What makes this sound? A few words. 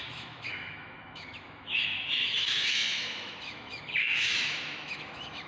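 budgie chick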